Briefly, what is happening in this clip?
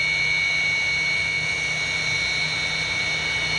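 Sukhoi Su-27 Flanker's AL-31F jet engines idling on the ground: a loud, steady turbine whine with several high tones over a low rumble.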